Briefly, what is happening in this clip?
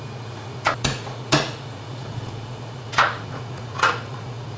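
Sharp, irregular knocks of a cleaver and boning knife striking a thick wooden chopping block while a whole raw duck is chopped and boned, some knocks with a short metallic ring. A steady low hum runs underneath.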